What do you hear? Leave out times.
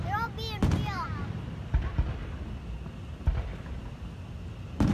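Water running over a small rock cascade.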